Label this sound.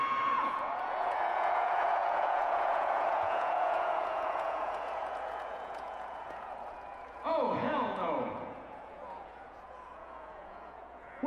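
crowd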